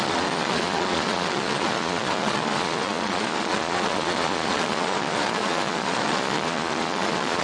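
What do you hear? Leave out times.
Heavy transporter trucks driving slowly past in a column, heard as a steady hiss with a low engine hum that stays even throughout.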